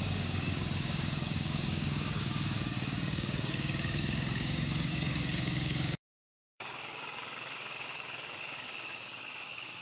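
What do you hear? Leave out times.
A steady engine running, a low even hum under a broad hiss.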